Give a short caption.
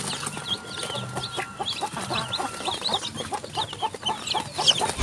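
A brood of newly hatched heritage and fancy chicken chicks peeping, many short high cheeps overlapping without pause.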